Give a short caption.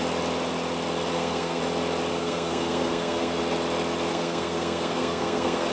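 Steady drone of a Cessna light aircraft's piston engine and propeller heard inside the cabin, over a constant hiss of airflow.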